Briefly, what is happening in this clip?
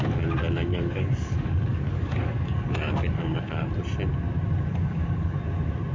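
Steady low rumble of a moving bus's engine and tyres heard from inside the cabin at expressway speed, with indistinct voices at times.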